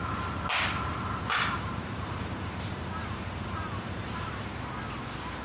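Two sharp hand claps a little under a second apart, the paired claps of worship at a Shinto shrine, over steady wind.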